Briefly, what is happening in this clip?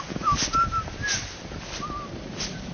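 A person whistling a string of short, wavering notes to call a lost pig, with crunching steps in snow.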